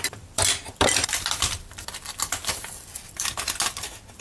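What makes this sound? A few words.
model car parts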